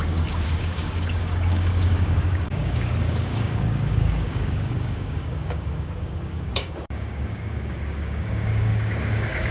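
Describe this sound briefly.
Kitchen water sounds: splashing and running water as cut green beans are handled and tipped from a steel tray into a pot of water, over a steady low hum.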